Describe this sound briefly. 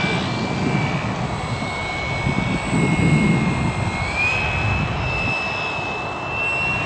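Radio-controlled model airplane's motor and propeller whining steadily.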